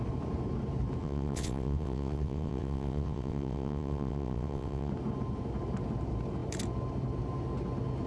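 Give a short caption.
Steady drone of an ATR 72-500's turboprop engines and propellers heard inside the cabin.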